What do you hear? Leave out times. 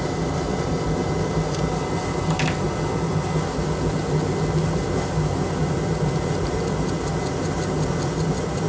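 Steady low whir of fan-driven bench equipment at a microsoldering station.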